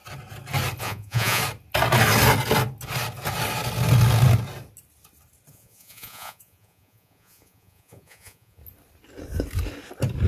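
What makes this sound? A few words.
freezer frost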